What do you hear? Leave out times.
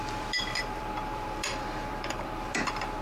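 Light metallic clicks and clinks, about nine, at irregular spacing over a faint steady hum: hand tools knocking against engine parts while the engine is being turned toward top dead center.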